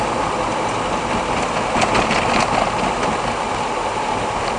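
Steady tyre and engine noise of a car driving on a wet road, heard inside the cabin, with a few faint ticks about two to two and a half seconds in.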